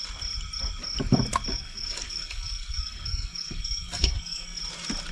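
Night insects chirping: a high, evenly pulsing chirp about five times a second over steadier high trills from others. Two sharp clicks cut in, near the end of the second second and past the middle.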